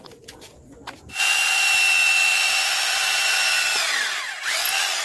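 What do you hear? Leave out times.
A few clicks as an 8 mm twist bit is fitted in the chuck of a 900-watt corded electric drill.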